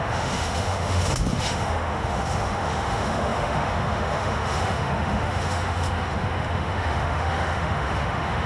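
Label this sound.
golf club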